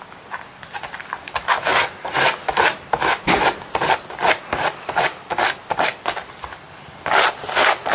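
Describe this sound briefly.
Shiba Inu digging at a tatami mat with its front paws.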